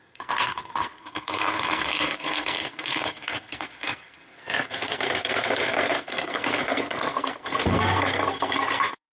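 Blended carrot juice pouring from a mixer jar into a stainless steel mesh strainer, splashing and trickling through the mesh, with a short lull midway. A knock about seven and a half seconds in is the loudest sound, and the sound cuts off suddenly just before the end.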